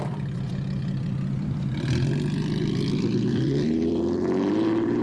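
Car engine and exhaust of a lowered coupe pulling away, running steadily at first, then getting louder about one and a half seconds in, with the engine pitch rising as it accelerates near the end.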